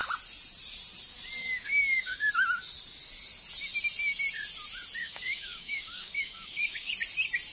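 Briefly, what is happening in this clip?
White-rumped shama singing varied whistled phrases of rising and falling notes in groups with short pauses, over a steady high drone of insects.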